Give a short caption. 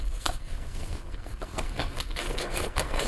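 Close-miked eating of braised beef on the bone: biting, chewing and gnawing meat off the bones, with many small clicks and crunches and a few louder bites.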